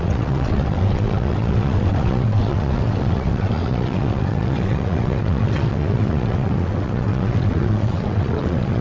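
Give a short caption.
Steady low drone of a river cruise boat's engine under a rushing noise of wind and water on the microphone.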